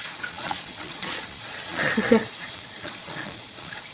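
A person's short nasal vocal sound, like a snort or sniffle, about two seconds in, otherwise quiet.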